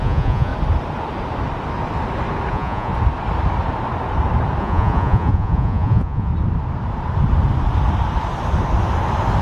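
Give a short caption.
Steady drone of a formation of four vintage biplanes' piston engines flying over, heard over a low rumble.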